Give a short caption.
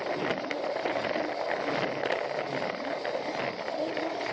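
Plarail battery-powered toy train running on plastic track: its small motor and gears whir steadily while the wheels rattle and click over the rail joints.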